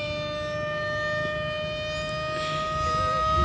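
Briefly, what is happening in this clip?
Radio-controlled Sukhoi Su-30 model jet flying overhead: a steady whine of several pitches together, drifting slightly in pitch as it passes.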